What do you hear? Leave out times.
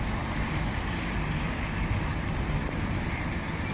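Steady outdoor city ambience: an even, low rumble of distant traffic with no distinct events.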